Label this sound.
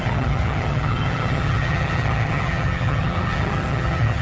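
rumble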